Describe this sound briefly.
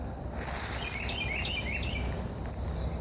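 Woodland birds calling and chirping.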